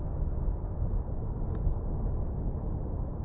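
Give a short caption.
Steady road and engine noise of a car driving along, heard from inside the cabin.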